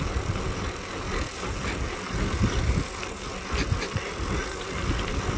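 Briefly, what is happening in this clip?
Bicycle rolling along a paved path, with gusty wind rumble on the microphone and birds calling now and then.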